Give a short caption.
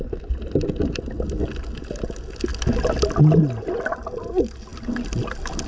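Muffled underwater sound: water moving and gurgling around the camera.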